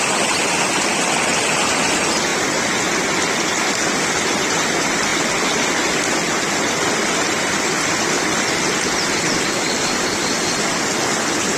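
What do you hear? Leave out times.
Mountain stream rushing steadily over rocks.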